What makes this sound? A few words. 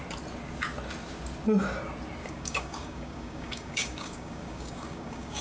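person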